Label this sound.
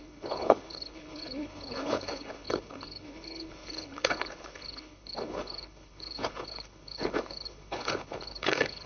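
cricket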